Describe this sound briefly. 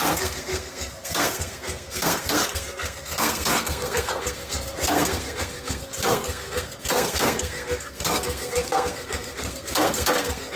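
Power hammer pounding a thin steel sheet, beating a hammered ripple texture into it as the sheet is shifted under the die.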